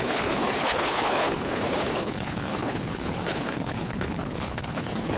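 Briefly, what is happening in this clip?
Loud wind rushing over a helmet camera's microphone in skydiving freefall.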